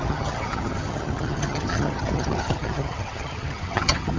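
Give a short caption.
Wind buffeting the microphone over outdoor traffic noise.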